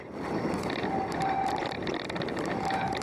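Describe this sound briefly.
Mountain bike riding a forest singletrack: tyres rolling over dry leaves and a light dusting of snow, with the bike rattling. There are sharp knocks over bumps and a few short squeaks.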